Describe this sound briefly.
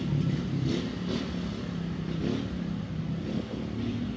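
A Porsche driving past.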